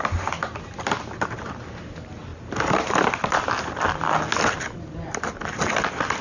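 Rustling and crinkling of things being handled close to the microphone, with light clicks and taps, busiest around the middle and again near the end.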